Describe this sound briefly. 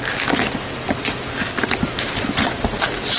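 A plastic bag of foam beads rustling as the beads are poured out.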